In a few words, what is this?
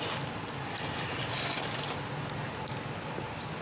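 ambience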